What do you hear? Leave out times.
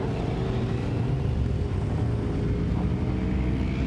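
A large pack of motorcycles pulling away and riding slowly past in a parade, many engines running together in a dense steady drone.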